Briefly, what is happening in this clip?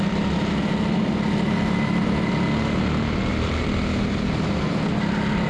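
Small single-cylinder engine of a quarter midget race car running at a steady speed, heard onboard from the car itself, with other cars' engines close alongside.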